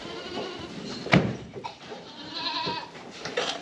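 Several goats bleating, with one sharp knock about one and a half seconds in.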